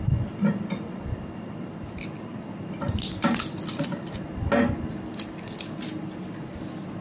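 Crinkling and clicking of a thin plastic security seal being peeled off the metal screw cap of a whisky bottle, with scattered light ticks and one sharp knock about four and a half seconds in.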